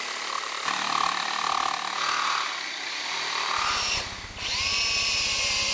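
Electric jigsaw cutting through plywood, its sound rising and falling with the cut. About four and a half seconds in, a drill-driver whines up to speed and runs steadily as it drives a screw into wood.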